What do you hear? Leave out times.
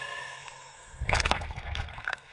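Water sloshing and gurgling around the spinning Remora Solo underwater rotary brush as it scrubs a boat hull at and below the waterline, with a steady whir from the tool that comes and goes.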